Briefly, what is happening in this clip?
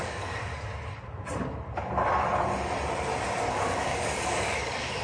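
Continuous mechanical rattling and rumbling from a projected video played through the room's speakers, swelling louder several times. It is the sound of head-shaped targets travelling on trolleys along overhead rails.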